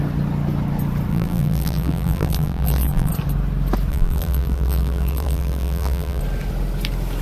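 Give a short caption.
Nissan March hatchback's small petrol engine running at low speed as the car drives through tall grass.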